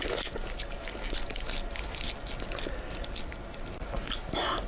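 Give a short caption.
Close-miked biting and wet chewing of lobster meat.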